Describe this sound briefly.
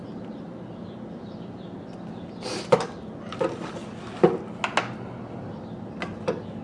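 Small sharp clicks and taps of a screwdriver and plastic plug parts being handled while a plug is wired onto a cord.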